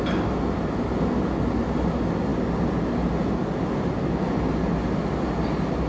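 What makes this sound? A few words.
ship engine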